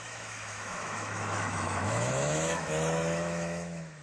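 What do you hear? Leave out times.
Volkswagen Golf rally car's engine coming up at full throttle and passing close by.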